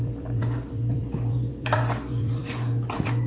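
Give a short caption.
A hand mixing a dry flour mixture in a large plastic basin: irregular scraping swishes and light knocks against the basin.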